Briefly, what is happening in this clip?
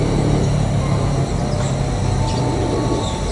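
Steady low rumble of a diesel locomotive still some distance off on its approach, with a few faint high chirps of insects and birds above it.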